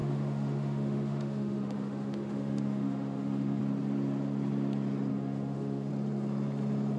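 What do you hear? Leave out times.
Outboard motor of a small aluminium fishing boat running steadily, a constant low hum with no change in speed.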